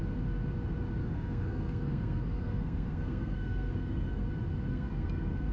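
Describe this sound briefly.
Boeing 737 cabin noise heard at a window seat over the wing in flight: a steady low rumble of engines and airflow, with a constant even engine hum.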